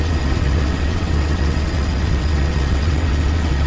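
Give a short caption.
Steady low aircraft rumble with a hiss on top, unchanging throughout.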